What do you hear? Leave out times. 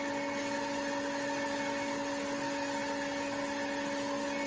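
Laguna 14BX bandsaw running with its carbide-tipped blade cutting lengthwise through a sycamore log: a steady motor hum and whine from the blade in the wood.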